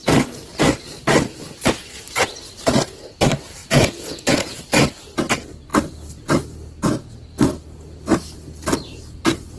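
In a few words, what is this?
footsteps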